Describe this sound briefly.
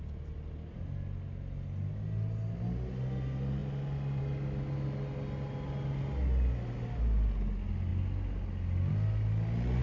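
Thwaites Mach 201 one-tonne mini dumper's diesel engine running as the machine is driven, revving up and easing back several times.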